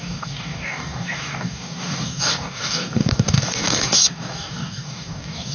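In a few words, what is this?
rabbit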